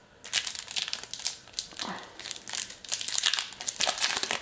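Foil wrapper of a Pokémon trading card booster pack crinkling and crackling as it is handled and torn open by hand, starting about half a second in.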